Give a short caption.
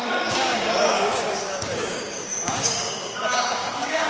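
A basketball being dribbled and bounced on a gym floor during play, repeated hard bounces ringing in a large, echoing gym, with players' voices calling out over it.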